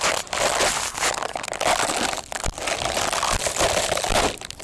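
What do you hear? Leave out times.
A large furry animal rubbing and nosing against the camera trap, its fur and body scraping on the housing close to the microphone.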